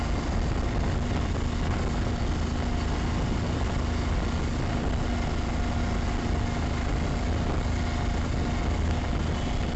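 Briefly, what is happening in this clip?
Engine and road noise of a moving vehicle, heard from on board, running steadily at an even pitch.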